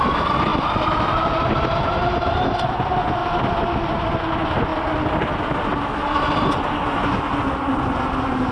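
A vehicle running steadily with a heavy rumble and a whine whose pitch drifts slowly up and then back down.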